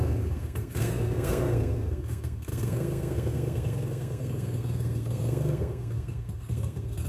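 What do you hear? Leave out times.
Single-cylinder four-stroke engine of an X-Pro 125cc pit bike, its carburettor jets freshly cleaned: one short burst as it is kicked over.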